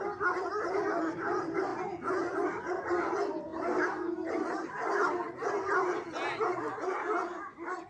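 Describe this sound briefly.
A large pack of tricolour Anglo-French hounds baying all together in a continuous din of many overlapping voices. The hounds are excited at feeding time, waiting to be let at their food.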